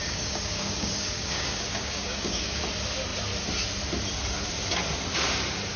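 Steady hissing background noise of a repair shop, with a low hum under it and a single sharp click about five seconds in.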